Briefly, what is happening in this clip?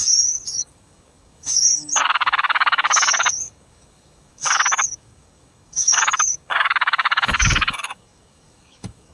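Songbird nestlings begging in the nest.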